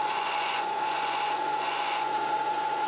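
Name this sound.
belt sander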